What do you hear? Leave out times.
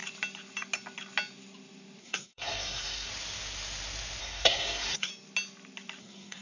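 Long beans and tofu stir-frying in a wok over a steady sizzle, while a metal spatula scrapes and clicks against the pan many times.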